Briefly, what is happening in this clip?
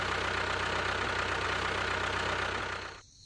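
Small DC hobby motor running steadily, with a low hum under a whirring hiss.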